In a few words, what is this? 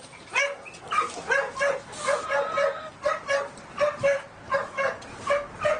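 dog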